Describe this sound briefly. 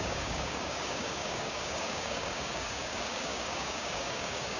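Artificial waterfall spilling over tiered rocks into pools: a steady rush of falling and splashing water.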